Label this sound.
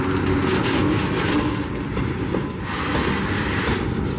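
freight train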